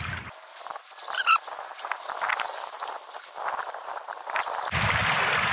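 Shallow seawater trickling and splashing around a coral trout being cleaned in it. A brief high squeak comes about one and a half seconds in.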